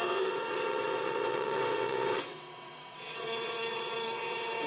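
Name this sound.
CNC router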